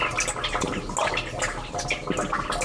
Utena, Lithuania, rain sewer well
rhytmic water dripping in rain drenage well. recorded with Instamic microphone
29 November, 19:05